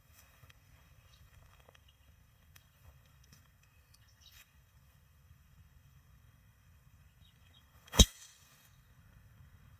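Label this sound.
golf club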